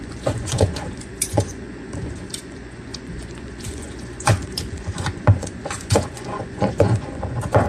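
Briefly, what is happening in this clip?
Kitchen utensils and cookware clinking and knocking at irregular intervals, with a steady low hum underneath.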